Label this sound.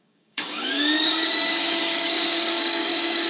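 dust extractor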